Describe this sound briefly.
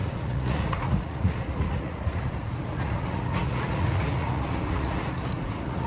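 Busy store din: a steady low rumble from plastic carts rolling across the floor, with indistinct shopper voices underneath.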